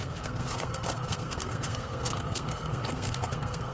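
Aluminium foil tray lids being pressed and crimped on by hand: scattered soft crinkles and clicks over a steady low hum.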